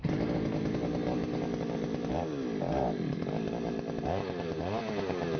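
Two-stroke petrol earth auger engine catching on a pull of the recoil starter about a quarter second in, then running, its revs dipping and rising a few times.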